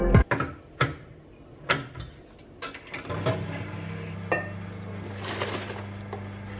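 Kitchen clatter: a cup and a stainless milk jug set down in several sharp knocks. An espresso machine starts a steady hum about halfway through and stops shortly before the end.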